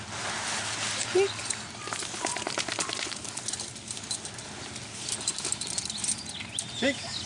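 Footsteps and a dog's paws scuffing on gravel and dirt, with a quick run of sharp clicks about two seconds in.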